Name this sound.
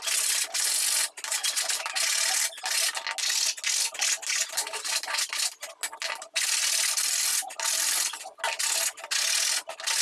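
wood scraping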